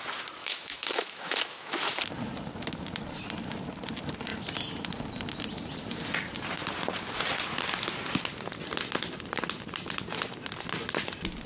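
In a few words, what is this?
rustling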